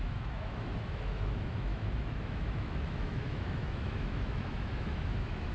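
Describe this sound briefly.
Steady wash of city traffic on rain-soaked roads mixed with falling rain, a dense even hiss over a deep rumble.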